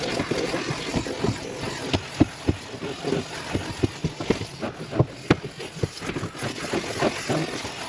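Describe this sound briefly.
Steam cleaner wand hissing and scrubbing over car floor carpet, with scattered knocks and clicks of the wand.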